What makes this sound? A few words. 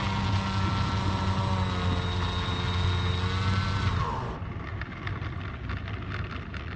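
model aircraft motor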